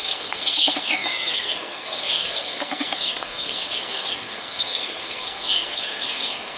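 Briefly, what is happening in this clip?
Background chorus of many small birds chirping, a dense run of short high-pitched calls overlapping one another, with a thin steady high tone underneath.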